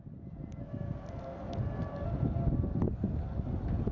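Wind buffeting an outdoor microphone, a gusty rumble that grows louder, with a faint steady higher tone behind it for a second or two and a couple of light clicks.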